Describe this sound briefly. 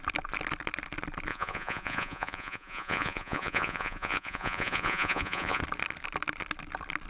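Waterfall spray pattering and spattering right onto the camera, over the steady rush of falling water.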